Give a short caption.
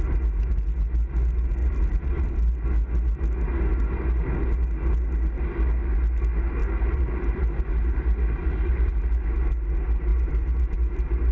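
Wind rushing over the microphone of a handlebar-mounted action camera on a road bike riding along a paved road: a loud, steady low rumble with road noise over it.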